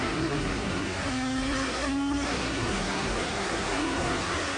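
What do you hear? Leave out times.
440-cubic-inch Ford Windsor small-block V8 with eight individual throttle bodies running under load on an engine dyno, held steady near 2,000 rpm.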